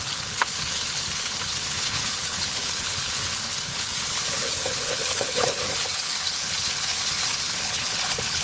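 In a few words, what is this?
frying meat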